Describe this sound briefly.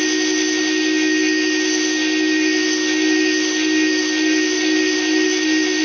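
Hammond E112 organ sounding steady held notes through its vibrato scanner.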